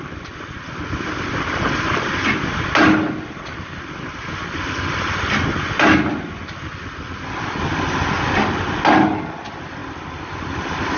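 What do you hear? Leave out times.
A 16-ton pile hammer driving a pile casing into the ground.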